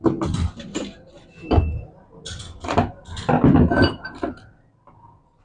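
Metal clicks and clinks as a B3 air rifle's action and small steel tools are handled on a workbench: a string of knocks and taps over the first four and a half seconds, a few of them ringing briefly, then quiet.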